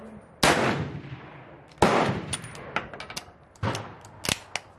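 Krag–Jørgensen bolt-action rifle firing: two sharp reports with a trailing echo, a little over a second apart, then a quick run of metallic clicks and clacks as the bolt is worked to eject and chamber a round, and more sharp cracks near the end.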